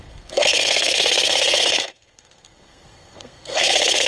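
Airsoft electric gun firing two full-auto bursts, a rapid rattle of shots: the first lasts about a second and a half, and a shorter one follows near the end.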